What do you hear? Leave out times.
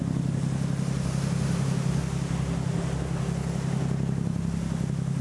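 Steady low drone of a boat's engine under way, with wind buffeting the microphone and water rushing.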